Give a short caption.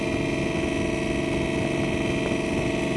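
A boat's engine running steadily at an even pitch, heard from on board.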